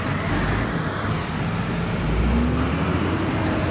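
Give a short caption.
Fendt 930 Vario tractor's six-cylinder diesel engine idling steadily, heard from the cab.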